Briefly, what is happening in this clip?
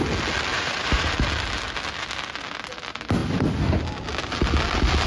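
Aerial firework shells bursting overhead with sharp bangs.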